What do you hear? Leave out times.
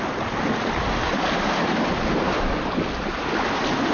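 Small sea waves washing and splashing over low rocks at the water's edge, with wind buffeting the microphone.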